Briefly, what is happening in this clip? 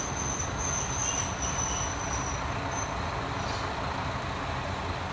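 Diesel railcars, among them a KiHa 40, idling at a station platform with a steady low engine hum.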